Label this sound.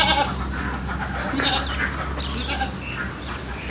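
goat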